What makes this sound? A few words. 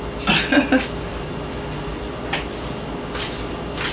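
cupboard door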